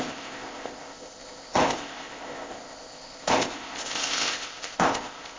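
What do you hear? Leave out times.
Standard Fireworks Electric Storm, a 12-shot category F2 cake, firing.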